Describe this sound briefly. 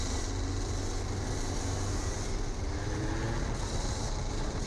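Rotax Max Senior 125cc two-stroke kart engine running at racing speed, heard onboard with heavy wind rumble on the microphone.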